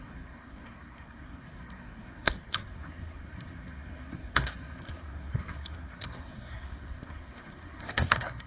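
Hard plastic and metal laptop parts clicking and tapping as they are handled with a small screwdriver during disassembly. There are two clicks about two and a half seconds in, a sharper one near the middle, and a quick cluster near the end, over a faint steady hum.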